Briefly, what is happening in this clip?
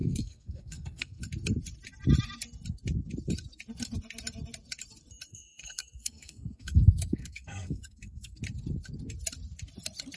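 Goats bleating now and then over a steady patter of small clicks from shears cutting goat hair, with irregular low bumps.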